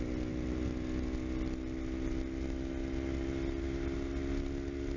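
Kawasaki Ninja 250's parallel-twin engine running at a steady pitch while the motorcycle cruises, with a heavy low rumble of wind on the microphone.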